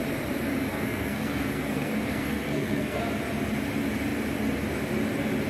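Four turboprop engines of a C-130 Hercules running as the aircraft taxis, a steady drone with no change in pitch.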